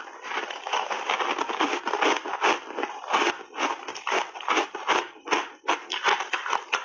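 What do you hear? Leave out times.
Close-up crunching and chewing of frozen ice coated thickly in milk powder: a continuous dense crackle of ice breaking between the teeth.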